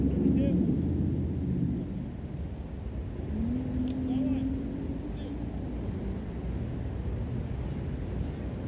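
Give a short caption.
Indistinct voices of players calling out across the field, heard over a steady low rumble.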